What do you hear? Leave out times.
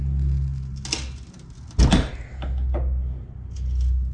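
Screwdriver prying and scraping at a steel bearing race seated in a cast hub, giving scattered sharp metallic clicks.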